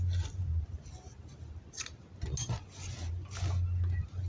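Scissors cutting 3 mm macrame cord, with a sharp snip about two and a half seconds in and a smaller one just before it, amid faint rustling as the crocheted cord is handled.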